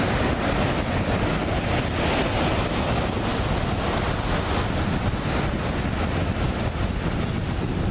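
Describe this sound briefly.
Ocean surf breaking and washing in a steady roar, with wind buffeting the microphone.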